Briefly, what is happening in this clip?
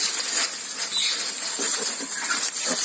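Newborn piglets suckling at a sow: irregular small clicks and smacking sounds.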